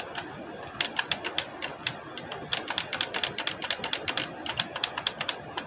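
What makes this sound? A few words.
car stereo buttons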